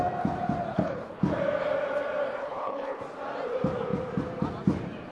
Randers NV, Randers, Danmark - Supporters chanting
At the end, the home team manage to score, and a loud roar comes from the home teams supporters. Enjoy
Randers NV, Denmark